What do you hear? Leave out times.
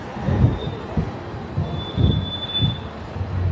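A passing vehicle rumbling low, with a thin, steady, high squeal.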